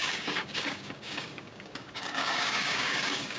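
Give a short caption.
Diamond sharpening plate of a KMFS Rival sharpener scraping along a folding knife's edge in quick repeated strokes.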